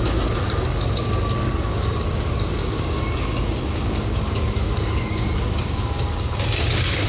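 Diesel engine of a heavily laden stone-carrying barge running with a steady low rumble as the barge pushes through a sluice gate. A rushing hiss comes in near the end.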